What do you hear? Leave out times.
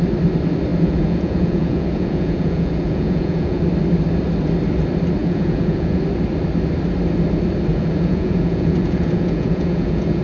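Steady cabin noise inside an Airbus A319 standing with its jet engines idling: an even rushing hum with a low, steady drone.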